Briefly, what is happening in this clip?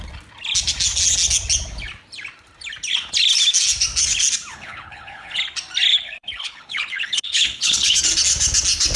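Budgerigars chattering and chirping in quick, warbling runs.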